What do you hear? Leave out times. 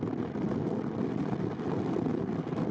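Steady low road noise of a car driving.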